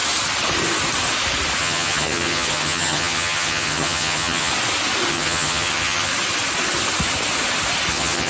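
Steady, even rushing noise with a couple of faint short ticks.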